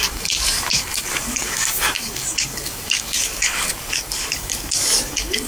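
Boston terrier puppy licking and eating out of a tin can: faint, quick, irregular wet clicks of its mouth working in the can.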